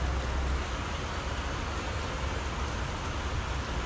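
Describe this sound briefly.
Heavy rain pouring steadily, a continuous hiss of rain falling on a road, with a low rumble underneath.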